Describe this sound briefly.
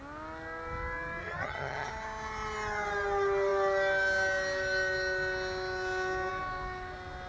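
E-flite Scimitar radio-controlled plane in flight.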